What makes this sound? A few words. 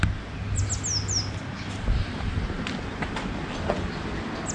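bird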